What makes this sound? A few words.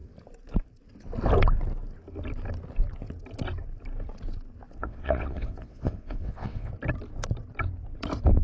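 water splashing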